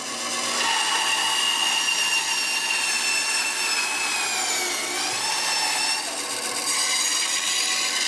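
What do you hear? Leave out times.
Benchtop bandsaw running with a steady hum, its blade cutting wood.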